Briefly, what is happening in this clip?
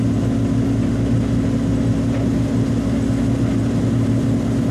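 John Deere 2256 combine harvester running under load while cutting oilseed rape.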